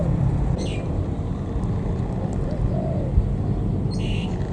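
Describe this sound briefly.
Spotted doves cooing in repeated short phrases of low rounded notes, with brief high chirps from small birds now and then and a low steady drone underneath.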